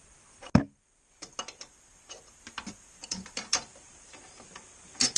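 Ratchet wrench clicking in short irregular strokes, a few a second, as the nut is backed off the toilet's closet bolt. A sharp knock about half a second in is the loudest sound.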